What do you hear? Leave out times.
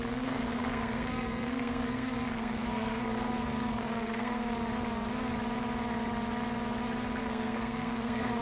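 DJI Mavic drone's propellers buzzing steadily in flight.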